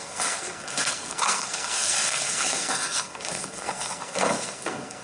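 Sheets of paper being handled and shuffled: soft rustling with a few short, sharp taps, about a second in and again half a second later.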